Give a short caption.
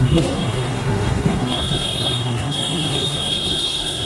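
Busy road traffic.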